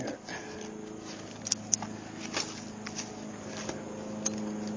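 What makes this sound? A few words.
climbing gear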